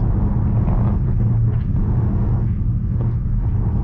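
Steady tyre rumble and wind noise inside the cabin of a Voyah Free electric SUV cruising at motorway speed.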